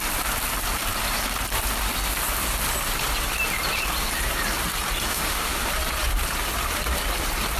Garden rain
spring rain in garden, birds. distant cars
rain, birds, garden, spring